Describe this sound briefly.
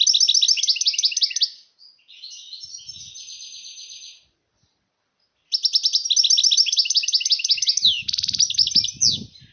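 European goldfinch singing in rapid, high twittering phrases.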